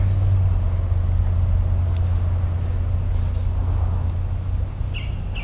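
Steady high-pitched chorus of insects such as crickets, with a low steady rumble underneath that sets in at the start and eases off near the end.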